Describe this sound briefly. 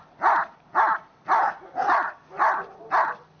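German Shepherd barking steadily at a helper holding a bite sleeve, the guarding bark of protection-work training.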